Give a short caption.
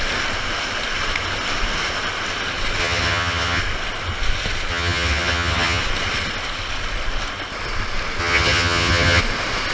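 Whitewater rapids rushing close around a kayak, with wind on the microphone and a few sharp knocks.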